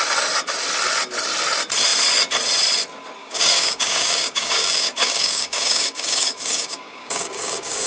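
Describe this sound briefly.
A hand-held turning tool cutting a large wooden spindle spinning on a wood lathe: a continuous rough shaving and scraping noise, broken by several brief pauses.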